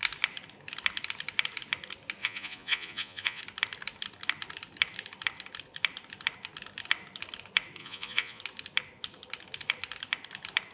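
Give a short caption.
Fast, continuous typing on the Coder 66, an all-aluminium custom mechanical keyboard.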